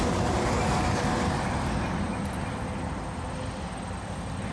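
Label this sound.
vehicle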